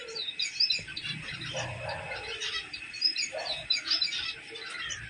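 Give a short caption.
Small caged finches chirping, many short high calls overlapping.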